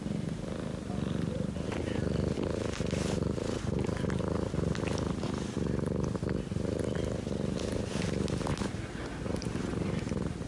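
Maine Coon cat purring right against the microphone: a steady, pulsing rumble with scattered small clicks. It cuts off suddenly near the end.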